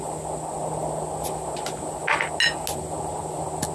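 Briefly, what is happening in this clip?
Nail polish bottles and their caps being handled.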